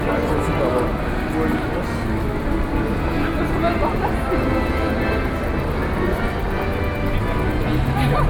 Altstadt, Munich - soundwalk
walking in the Street
Munich, Germany, May 2014